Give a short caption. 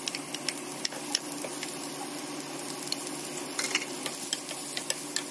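A knife slicing mushrooms on a wooden cutting board with a few sharp taps.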